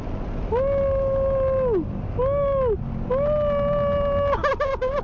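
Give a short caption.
A rider's long, high-pitched whooping calls: a held call, a short one.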